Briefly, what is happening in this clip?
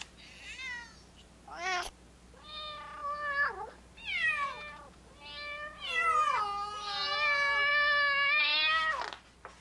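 A string of cat meows, about eight, one after another, gliding up and down in pitch and growing louder.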